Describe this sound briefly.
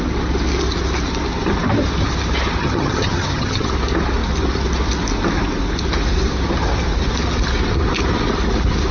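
A steady low rumble, with a few short cracks as a cooked starfish is snapped apart by hand.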